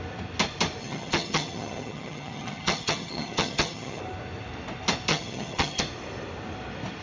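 Passenger train's air-conditioned sleeper coaches rolling past, their wheels clacking over a rail joint. The knocks come in quick double beats as each bogie's wheelsets cross, in groups about every two seconds, over a steady rumble.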